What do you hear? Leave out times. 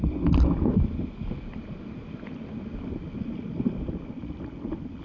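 Breaking wave's whitewater rushing and splashing around a stand-up paddle board as it rides the wave.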